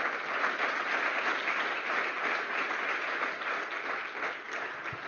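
Audience applauding: many hands clapping together at an even, sustained level.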